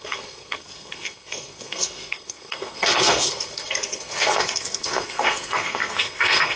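Soft footsteps, then the rattle and scraping of a bicycle being picked up off a lawn and ridden away, with a string of light clicks. The bike noise starts about three seconds in and is loudest near the end.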